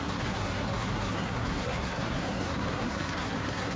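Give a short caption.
Heavy machinery running.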